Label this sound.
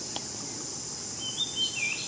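insects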